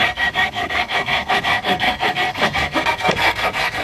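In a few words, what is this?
wood rasping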